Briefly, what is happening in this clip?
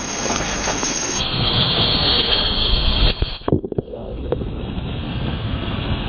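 Wind buffeting an action camera's microphone over the rush and splash of sea water around a surfboard.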